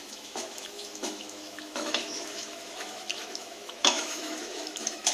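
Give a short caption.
Wooden spatula stirring a thick, wet potato curry in a metal pan, with squelching liquid sounds and a few sharp knocks and scrapes of the spatula against the pan.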